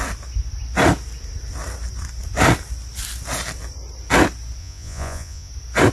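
Antique hay knife sawing down through a round hay bale and its strings: a rasping stroke about every second and a half, four strong ones, each with a fainter return stroke between.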